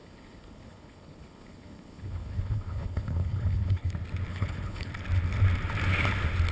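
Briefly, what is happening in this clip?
Skis running through deep fresh powder, a rushing, uneven swish with wind against the camera microphone.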